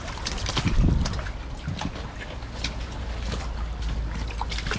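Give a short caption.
Shallow brook water trickling.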